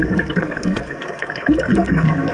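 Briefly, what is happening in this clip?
Bubbling and gurgling of scuba divers' exhaled breath through their regulators, recorded underwater.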